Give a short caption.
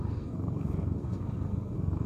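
Domestic cat purring steadily, a low continuous rumble close to the microphone.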